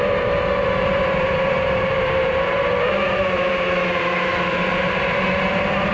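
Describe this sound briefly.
A camera drone hovering and flying low, its propellers giving a loud, steady whine that wavers slightly in pitch.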